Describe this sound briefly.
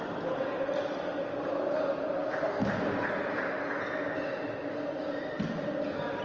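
A few isolated sharp knocks of a table tennis ball on table and paddle, over a steady hum and murmuring voices in a large hall.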